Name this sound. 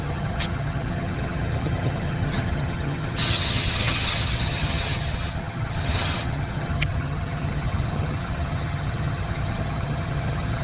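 tyre air release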